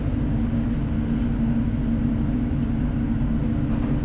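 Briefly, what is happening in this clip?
Busy professional kitchen in service: a steady low hum of extraction and kitchen machinery, with scattered clinks and knocks of metal utensils and pans.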